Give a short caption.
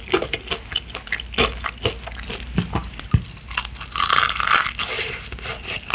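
Close-miked crunching and chewing of crispy Bburinkle seasoned fried chicken.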